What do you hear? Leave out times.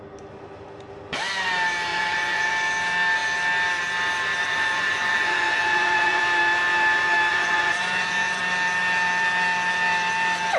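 Small pneumatic polisher running with a steady high whine against a motorcycle engine case.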